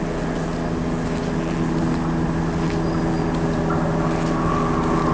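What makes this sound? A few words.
engine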